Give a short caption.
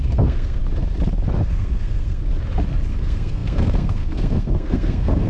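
Strong wind buffeting the microphone as a steady low rumble, with scattered knocks.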